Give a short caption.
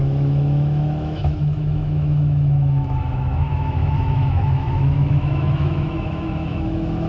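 Ralliart Colt's turbocharged four-cylinder engine working hard on track, heard from inside the cabin.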